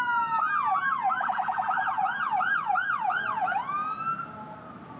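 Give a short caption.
Police car sirens passing one after another.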